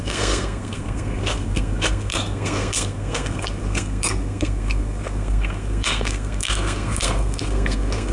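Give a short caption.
Close-miked eating: bites and chewing with irregular sharp smacks and clicks, over a steady low hum.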